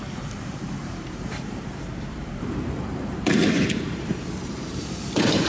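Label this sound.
tear gas launcher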